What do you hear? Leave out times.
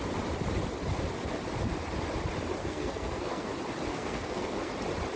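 Whitewater rapids of a small mountain river rushing steadily over boulders.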